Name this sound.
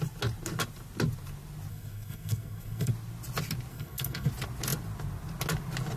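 door trim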